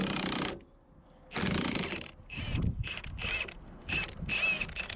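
Tight steel part of a hydraulic steer cylinder being forced loose, with metal grinding and squealing in a series of strokes. The strokes come in a few longer pushes, then a quicker run of short squeaky ones.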